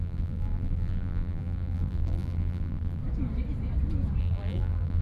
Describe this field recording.
from Yuyuan Garden station to Laoximen station, Binaural recording, Zoom H6+ Soundman OKM II